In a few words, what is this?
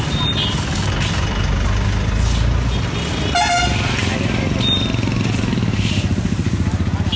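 road traffic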